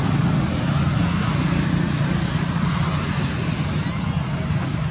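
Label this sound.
background rumble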